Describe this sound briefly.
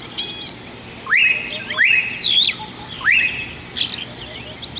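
Wild birds calling.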